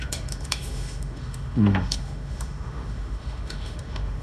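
Metal spoon clicking and scraping against a ceramic plate a few times in the first second, then one short murmured vocal sound about two seconds in, over a faint steady low hum.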